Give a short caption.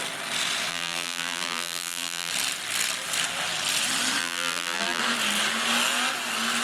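Several demolition derby cars' engines revving hard and falling back over and over, overlapping one another, with scattered sharp crashes of car bodies hitting each other over a steady din.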